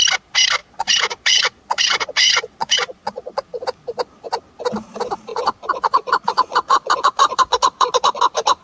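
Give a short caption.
Chukar partridge calling.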